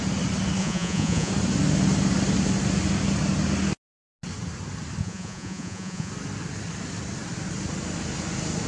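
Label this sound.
background noise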